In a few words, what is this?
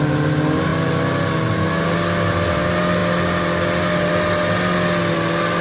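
car engine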